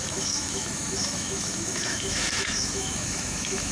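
Crickets and other night insects calling steadily, with regular high chirps and a lower pulse repeating a few times a second. About two and a half seconds in there is a short rustle with two quick clicks, as hands work the chicken on the steel plate.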